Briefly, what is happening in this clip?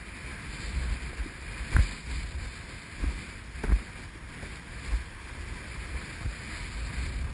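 Wind rushing over the microphone and water hissing past an Exocet Xwave windsurf board planing through chop.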